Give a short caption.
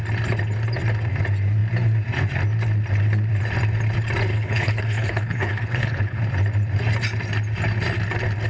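Off-road race vehicle's engine running hard at speed, heard from inside the roll-caged cockpit, with a steady low drone and constant knocks and rattles from the chassis crossing rough dirt.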